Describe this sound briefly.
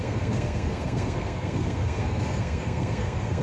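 Passenger train running along the track, heard from inside the coach at a barred window: a steady low rumble of the wheels and carriage with faint scattered clicks.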